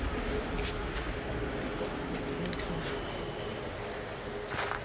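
Night insects chirring in a steady, high-pitched chorus, with a few faint clicks over it.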